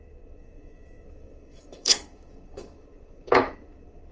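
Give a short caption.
Work sounds of hand-assembling a 3D printer.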